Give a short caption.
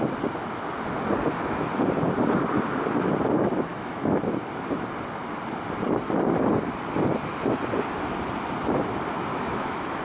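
Waves breaking and washing up a sand beach in a steady rush.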